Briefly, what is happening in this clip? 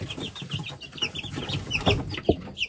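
A brood of wild chicken (junglefowl) chicks peeping busily in rapid, short, high calls.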